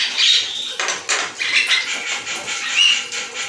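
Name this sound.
myna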